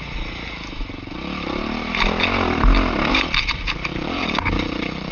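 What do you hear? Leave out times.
Dirt bike engines running.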